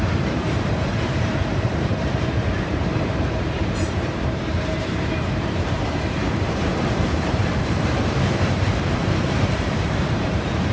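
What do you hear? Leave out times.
Norfolk Southern freight train's open-top hopper cars rolling across a steel girder bridge: a steady rumble and clatter of wheels on rail that holds at an even level.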